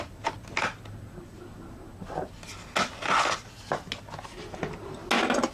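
Hard laptop parts handled on a workbench: three quick light clicks near the start, a sharp knock about 3 s in followed by a brief scrape, and another sharp knock near the end, as the SSD in its metal caddy is picked up.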